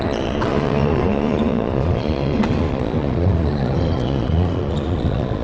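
Badminton rally: a few sharp racket strikes on the shuttlecock, spaced irregularly a second or more apart, over a steady background of hall noise.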